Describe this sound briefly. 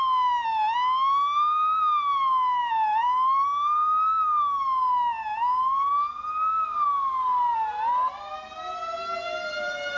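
Ambulance siren wailing.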